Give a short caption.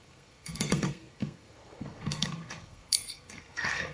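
Scattered clicks and light knocks of a metal saw blade and its clamping screw being handled and fitted onto the spindle of a Bosch PMF 220 CE oscillating multi-tool, which is switched off.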